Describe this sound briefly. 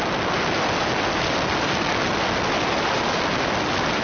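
Loud, steady rush of airflow on the microphone of a GoPro riding in the cockpit of an electric Durafly T-28 RC model plane in flight, mixed with its motor and propeller.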